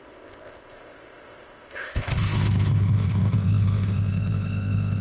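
A faint electric whine for about two seconds, then the BMW K100 1000cc inline-four engine fires and runs at a steady idle, suddenly much louder.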